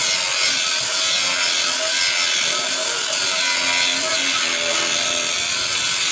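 Handheld angle grinder with an abrasive cut-off disc cutting through a steel pipe section: a steady, loud, high-pitched grinding that holds without a break.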